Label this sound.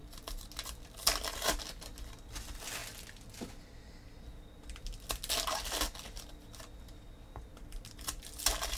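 card pack wrapper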